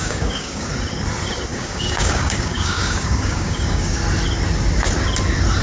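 Outdoor ambience of faint, repeated chirping over a low rumble that grows louder about one and a half seconds in. Two pairs of sharp taps, about three seconds apart, come with each bodyweight rep as rubber slippers slap down on the board.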